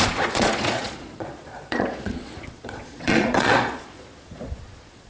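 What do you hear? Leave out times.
Chef's knife cutting through a quarter of red cabbage on a wooden cutting board: crunchy cuts and knocks of the blade and cabbage on the wood.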